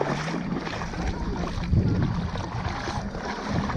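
Shallow bay water sloshing and splashing around a wader and a fish gig held down in the water, an irregular watery noise with no steady rhythm.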